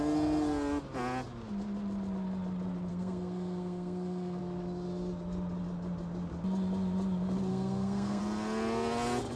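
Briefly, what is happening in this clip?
Motorcycle engine running under way.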